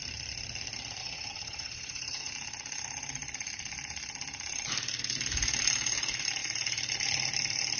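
OKMO J06D miniature vertical Ross-yoke Stirling engine running on its spirit burner: a faint, fast, even mechanical ticking from its tiny linkage and flywheel. About four and a half seconds in there is a brief scrape and a low bump as the engine is handled, and the sound gets a little louder.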